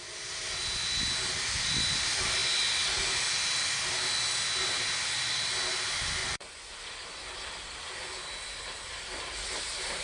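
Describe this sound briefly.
Steam locomotive venting steam: a steady, loud hiss that changes abruptly at several cuts.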